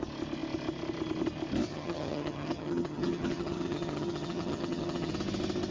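Suzuki LT500 ATV engine running under throttle while riding on gravel, its pitch rising and falling as the throttle changes.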